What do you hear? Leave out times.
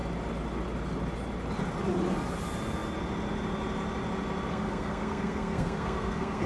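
Fire trucks' engines running steadily in the street.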